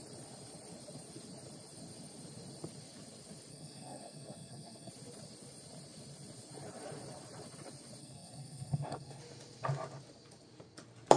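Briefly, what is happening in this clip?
Small brass gas torch burning with a steady hiss as a small piece of glass is heated in its flame.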